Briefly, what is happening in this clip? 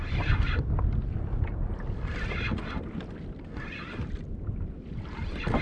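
Wind buffeting the microphone over a sit-on fishing kayak at sea.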